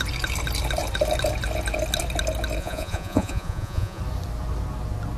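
Wine poured from a glass bottle into a wine glass, glugging quickly and evenly, with a single click a little past halfway.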